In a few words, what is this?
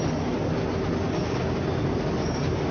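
machinery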